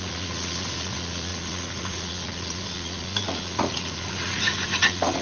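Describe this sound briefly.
Bread sweets deep-frying in hot oil and ghee in a metal kadai, a steady sizzle, with sharp clicks and scrapes of a perforated metal slotted spoon turning and lifting them.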